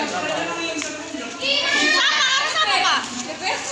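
Children's high-pitched voices chattering and calling out, loudest in the middle, with a short click about a second in.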